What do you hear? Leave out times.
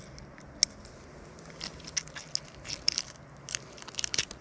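Scattered small clicks and scrapes of long metal forceps working a hook out of a trout's mouth.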